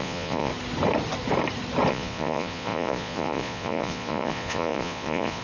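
A column of soldiers marching in step on an asphalt road, their boots striking together in a regular beat about twice a second.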